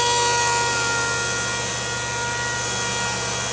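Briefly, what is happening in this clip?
DeWalt DWMT70781 pneumatic palm sander running on a wooden board: a steady whine whose pitch wavers slightly, over a hiss, as the pad sands the wood.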